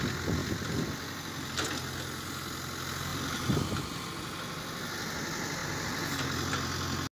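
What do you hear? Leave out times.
Case 770EX backhoe loader's diesel engine running steadily while the backhoe digs soil, with a few short knocks.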